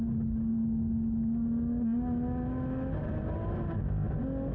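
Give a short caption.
Big-turbo BMW M140i's three-litre turbocharged straight-six running under way, heard from inside the cabin.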